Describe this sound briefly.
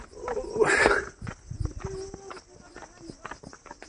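Footsteps on a dirt village path, a series of soft knocks.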